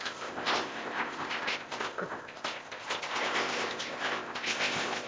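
A large sheet of black-and-white polyethylene panda film rustling and crinkling as it is lifted and handled, in uneven surges that are loudest in the second half.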